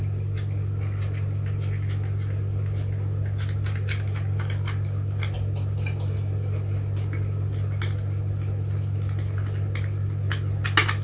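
Light plastic clicks and taps of an action camera's waterproof housing being handled and opened by hand, scattered through, with a quick run of louder clicks near the end. A steady low hum runs underneath.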